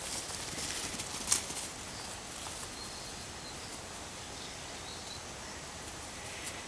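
Saluki puppies mouthing and chewing a leather shoe: faint scattered clicks and scuffs over a steady low outdoor rumble, with one sharper click about a second in.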